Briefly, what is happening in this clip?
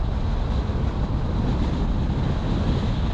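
Steady road and wind noise of a car driving.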